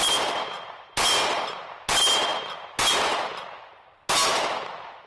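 Five shots from a Glock 30 SF .45 ACP pistol, about one a second with a slightly longer gap before the last, each followed by a short ring from steel plate targets being hit.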